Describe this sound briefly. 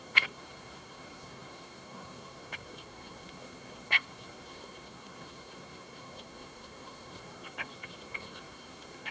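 Black-necked stilts giving short, sharp calls again and again.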